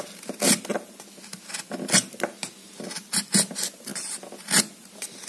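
Folding pocket knife blade whittling a wooden stick: a run of short, uneven scraping strokes as shavings are cut off.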